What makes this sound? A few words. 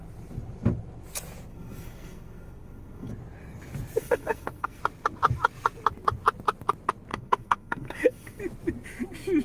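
laughter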